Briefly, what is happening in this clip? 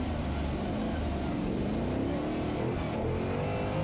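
Off-road 4x4 competition vehicle engines revving up and falling back again and again over a steady engine rumble.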